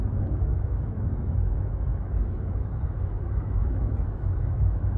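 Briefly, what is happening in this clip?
A steady low outdoor rumble, with a few faint, scattered tinkles from a small bell on a dog's collar as she moves.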